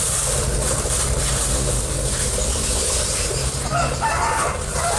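Bangkok gamecock chickens calling, a pitched call about four seconds in and a short one near the end, with a rustle in the first second.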